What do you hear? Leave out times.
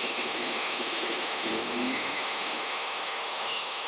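Sawmill band saw running and cutting lengthwise through a log, a steady hissing rasp of the blade in the wood.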